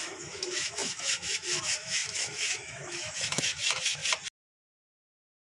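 Hand scrubbing of a table-fan part: quick repeated rubbing strokes, several a second. The sound cuts off suddenly about four and a half seconds in.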